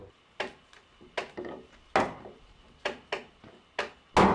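Wooden mallet knocking on timber in a post-and-beam frame: about seven sharp, irregularly spaced strikes, the loudest near the end.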